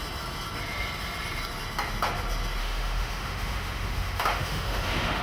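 Building-site background noise: a steady hiss and hum, broken by a few sharp metallic clanks, two about two seconds in and another nearly four and a half seconds in.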